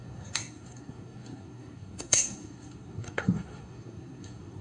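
Scissors snipping satin macrame cord: three short sharp snips, the loudest near the middle.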